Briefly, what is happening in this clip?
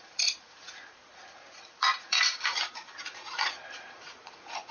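Metal timing cover plates being handled and fitted over an A-series engine's cam drive pulley: scattered light metallic clinks and clatters.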